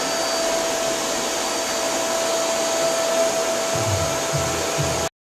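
Inalsa Spruce 1200-watt canister vacuum cleaner running while it vacuums a tiled floor: a steady rushing noise with a constant whine. It cuts off abruptly near the end.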